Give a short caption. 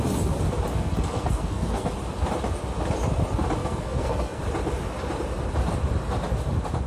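RER D commuter train running along the line, heard at an open window: a steady rumble of wheels on rails with wind, broken by frequent sharp clacks as the wheels cross rail joints and points.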